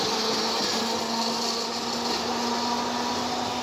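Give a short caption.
Blue-and-cream Raml-line tram in Alexandria passing and pulling away.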